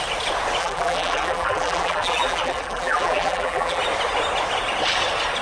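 Outdoor ambience: a steady hiss of background noise with a few faint, brief bird calls, one about two and a half seconds in and one near the end.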